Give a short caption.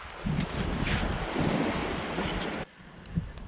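Small surf washing up on a sandy beach.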